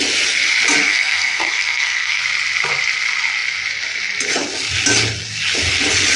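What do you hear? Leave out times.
Potato and tomato masala sizzling in oil in a metal kadai while a steel spatula stirs it, with irregular scrapes and clicks of the spatula against the pan. The masala is being fried down after salt has been added.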